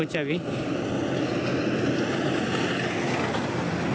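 Steady rushing noise of wind and road while riding a bicycle along a dirt track, after a brief word at the very start.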